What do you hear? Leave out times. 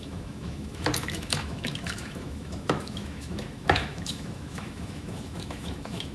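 A white crested duck dabbling and drinking at a shallow bowl of water: its bill dipping in and shaking, giving small splashes and drips at irregular moments, a few of them louder.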